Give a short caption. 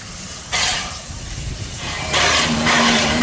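Steam locomotive moving slowly, tender first, with hissing steam and a run of rhythmic beats.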